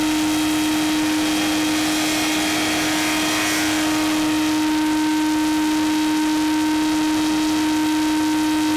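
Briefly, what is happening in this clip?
Wood shaper (spindle moulder) running at speed with a loud, steady hum, its raised-panel cutter cutting the curved edge of a wooden panel; a rushing cutting noise swells and fades several times as the panel is fed past the cutter.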